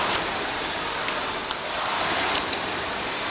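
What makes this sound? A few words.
rowing machine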